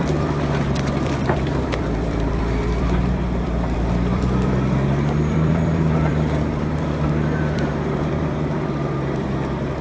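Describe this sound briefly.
Caterpillar D9T crawler dozer's diesel engine working under load, its pitch rising and falling a little.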